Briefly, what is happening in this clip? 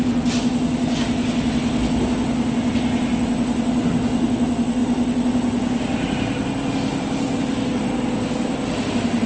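Ducati 749's 90-degree L-twin engine idling steadily, with an even, lumpy pulse.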